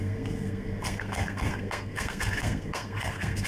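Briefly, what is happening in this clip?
Kitchen knife chopping parsley on a wooden cutting board.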